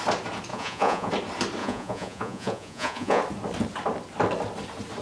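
Puppies nosing and shoving a small metal dish and scrabbling about: irregular clinks and knocks, the loudest about half a second in and again about three seconds in.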